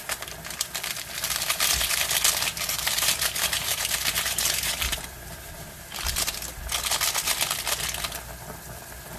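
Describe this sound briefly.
Water boiling in a pot around a block of instant ramen noodles, with stretches of crinkling and rustling from the soup-powder sachet as it is emptied over the noodles.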